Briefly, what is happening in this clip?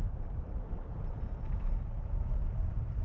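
Wind rushing over the microphone of a camera mounted on a hang glider in flight: a steady low rumble of airflow that never lets up.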